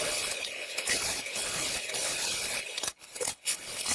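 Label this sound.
metal frame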